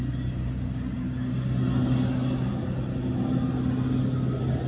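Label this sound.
turboprop airplane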